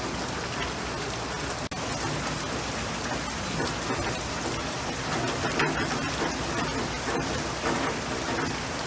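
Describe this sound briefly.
Heavy rain falling into standing water on the ground: a dense, steady hiss of drops splashing.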